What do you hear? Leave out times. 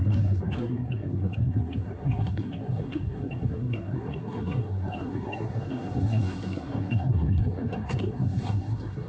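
Road and engine noise of a Wuling Almaz 1.5 turbo SUV while driving steadily.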